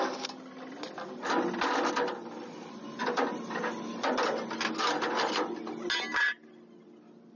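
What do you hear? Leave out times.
Metalwork on the steel plates of a broken crane boom: repeated hammer blows, clanks and scraping on thick steel, in short snatches.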